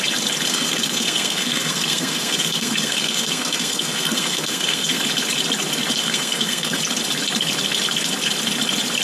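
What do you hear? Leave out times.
A thin stream of water from a pipe pouring steadily into a small fish pond, a constant splashing trickle.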